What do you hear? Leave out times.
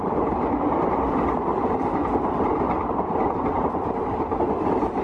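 Passenger express hauled by a WAP-4 electric locomotive running past at speed.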